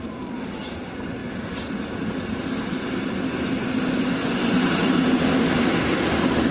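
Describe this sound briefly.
Northern Ireland Railways Class 450 diesel-electric multiple unit 8458 approaching.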